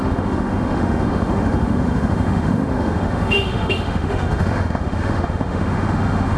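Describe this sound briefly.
Yamaha XT660Z Ténéré's 660 cc single-cylinder engine running as the bike rides along, its pitch shifting as it speeds up and changes gear, with wind rush on the microphone.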